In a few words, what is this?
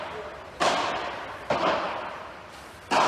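padel ball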